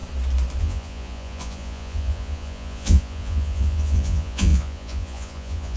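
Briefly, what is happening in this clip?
Typing on a computer keyboard.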